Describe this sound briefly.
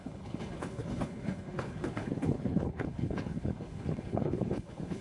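Passenger coaches of a departing train rolling past at close range. The wheels clack irregularly over rail joints and points, with a steady rumble and a few brief squeaks.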